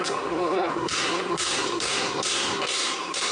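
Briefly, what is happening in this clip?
Hammer blows on steel held in tongs on an anvil, a lawnmower blade being forged into a machete by a striker.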